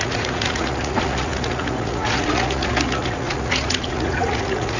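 Water pouring and trickling from a plastic fish-shipping bag into a bucket, with a few crackles of the plastic bag being handled, over a steady low hum.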